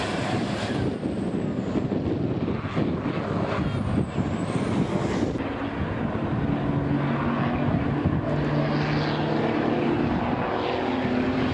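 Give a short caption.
Racing trucks' turbodiesel engines running hard on the circuit, a loud, steady engine sound.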